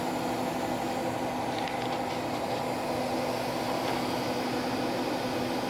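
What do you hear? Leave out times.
Daewoo DMV-500 CNC vertical machining center's table traversing back and forth under servo drive.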